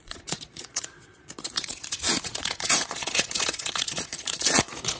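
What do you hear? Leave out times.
Cellophane wrapper of a trading-card cello pack crinkling and tearing as it is pulled open by hand.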